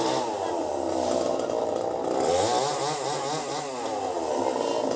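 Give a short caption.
Chainsaw running at high revs while cutting the tree, its engine pitch swinging up and down again and again as it is worked.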